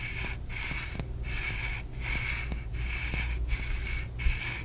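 The Swans M10 subwoofer's volume knob is turned in about seven short strokes, giving a weird scratching sound like metal rubbing against metal or a tiny chalkboard. The scratch is a flaw in the knob's turning mechanism.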